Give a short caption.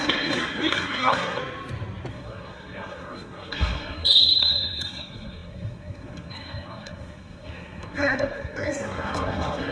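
Shouting voices of coaches and spectators echo in a gym.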